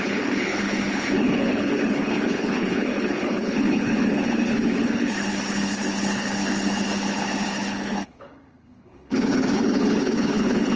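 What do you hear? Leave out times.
Metal lathe running and turning a small metal pin with a carbide-insert cutting tool.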